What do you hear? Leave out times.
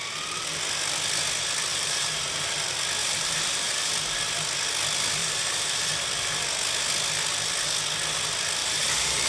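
Motor-driven, 3D-printed DIY circular knitting machine running steadily as it knits, its needles cycling around the cylinder: a continuous mechanical whir.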